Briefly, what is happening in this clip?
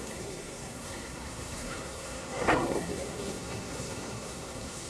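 A CC 201 diesel-electric locomotive and its coal wagons moving slowly while shunting.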